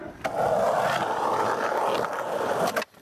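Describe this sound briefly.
Skateboard wheels rolling over rough concrete, broken by sharp clacks of the board's pops and landings. The sound cuts off abruptly a few times.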